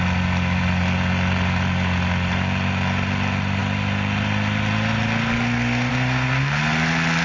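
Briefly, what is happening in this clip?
A vehicle engine running steadily, its pitch shifting in small steps.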